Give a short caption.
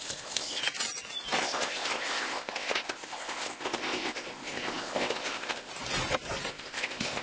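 Palm fronds rustling and crackling as they are carried and handled, a dense run of many small crackles.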